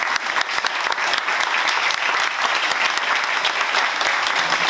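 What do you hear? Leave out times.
Audience applauding steadily: many hands clapping together in a dense, even wash of claps.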